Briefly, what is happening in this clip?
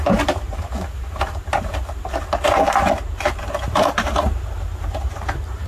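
A kitten's claws scratching and catching on the sisal rope of a cat tree as it clambers and plays: irregular soft scratches and taps, with a few louder flurries.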